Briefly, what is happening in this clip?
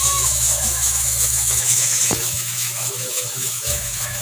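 Plastic-gloved hands kneading and squishing a wet raw ground-pork filling in a bowl, with soft glove rustle and a few faint ticks over a steady low hum.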